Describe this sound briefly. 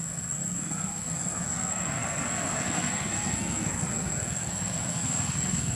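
Steady low engine-like drone under a continuous high-pitched whine.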